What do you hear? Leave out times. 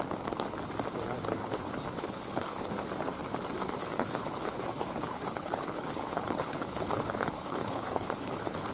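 Steady rain falling, with a dense scatter of small drop clicks from drops hitting surfaces.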